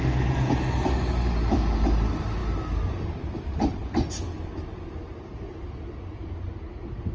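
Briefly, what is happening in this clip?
Chiltern Railways Class 168 diesel multiple unit pulling out and passing, its diesel engines running steadily under power.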